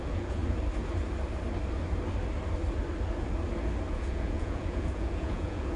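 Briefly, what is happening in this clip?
Steady low rumble of a moving public transport vehicle heard from inside, its running noise unchanging throughout, with a few faint ticks.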